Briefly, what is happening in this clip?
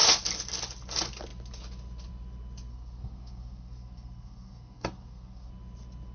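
Trading cards being handled and flipped through by hand.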